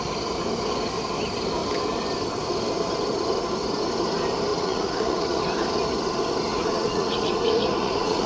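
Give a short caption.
A steady chorus of crickets chirping.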